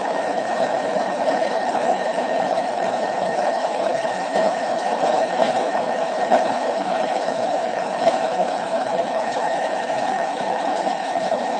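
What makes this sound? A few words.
stove fan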